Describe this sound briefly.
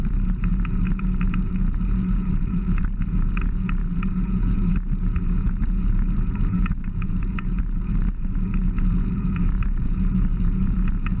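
Steady wind and road noise from a moving bicycle, picked up by a camera mounted on its handlebars.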